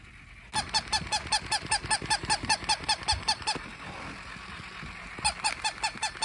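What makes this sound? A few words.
toy dog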